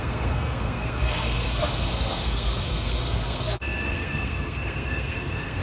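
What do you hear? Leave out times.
Interior of a Honolulu Skyline driverless light-rail car in motion: a steady low rumble with a high, steady whine from the electric drive.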